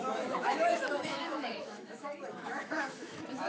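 Indistinct chatter of several young people talking in a room.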